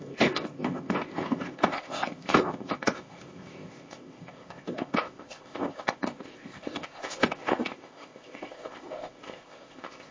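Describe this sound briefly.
Hands handling a trunk/fuel-door release cable, making scattered clicks, taps and rustles as it is fed along the trunk lid and into the trunk.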